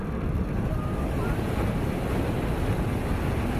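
A roller coaster ride recorded on an on-ride camera: a loud, steady rush of wind buffeting the microphone over the rumble of the train on the track. A brief voice-like cry comes right at the start.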